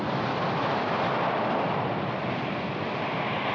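Sea surf breaking and washing up the beach: a steady rushing of waves.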